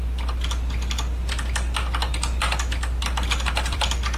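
Computer keyboard being typed on: quick, irregular runs of faint keystrokes as text is entered and edited in Emacs.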